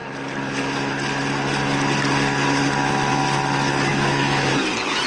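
Small outboard motor on a rowboat catching after a pull on its starter cord and running with a steady hum, then cutting out abruptly near the end.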